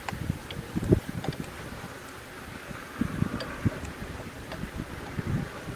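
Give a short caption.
Wind buffeting the microphone in uneven gusts, with scattered small clicks and rustles.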